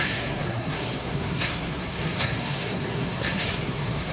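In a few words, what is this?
kitchen utensils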